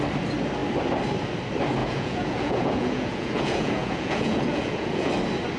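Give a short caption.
Fukui Railway Fukubu Line train running at speed, heard from inside the passenger car: a steady rolling rumble.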